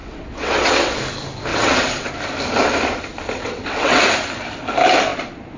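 Tools and small objects being handled and rummaged through in a tool backpack: five short clattering, rustling bursts about a second apart, the last the loudest.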